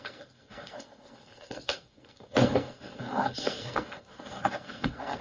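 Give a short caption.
A small cardboard box being opened by hand: scattered clicks, scraping and rustling of cardboard and packing tape.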